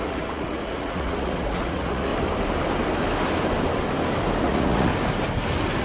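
River whitewater rushing around a packraft as it runs a small rapid, with water splashing off the paddle blade; the rush grows loudest a little past the middle.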